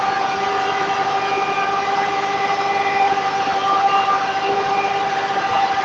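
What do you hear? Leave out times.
Woodworking machinery in a sawmill running with a steady whine at one constant pitch, over a hum of machine noise.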